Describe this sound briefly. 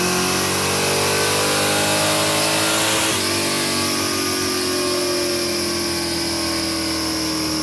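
A 1968 Chevelle SS's V8 runs on a chassis dynamometer. Its revs climb slowly.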